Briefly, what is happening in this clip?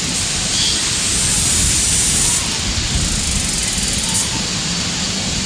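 Outdoor woodland ambience: a breeze through grass and trees with wind buffeting the microphone, over a steady distant rushing hum like a far-off jet, which comes from the hospital.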